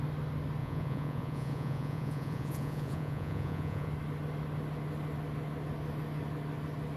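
Freightliner SD garbage truck with a McNeilus packer body running in the street, a steady low drone heard muffled through a closed window.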